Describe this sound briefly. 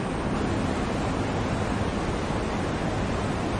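Steady, unbroken rush of water, like a waterfall, with no pauses or changes.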